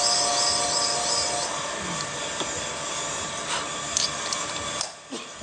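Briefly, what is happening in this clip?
Valve-seat cutting machine machining a seat in an Isuzu 4BD1 diesel cylinder head.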